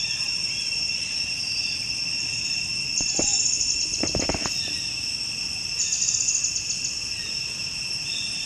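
Insects droning steadily on two high-pitched notes, with short pulsing trills about two and a half and five and a half seconds in. A few soft knocks and rustles a little past the middle are the loudest sounds.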